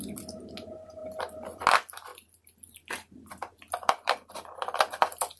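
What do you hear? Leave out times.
Close-up crunching and chewing of hard, brittle white sticks: sharp irregular crunches in clusters, with quiet pauses between bites.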